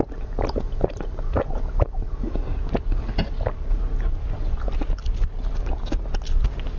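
Close-miked eating sounds: a sip of drink at the start, then biting into and chewing flaky puff pastry, with many quick crisp crackles.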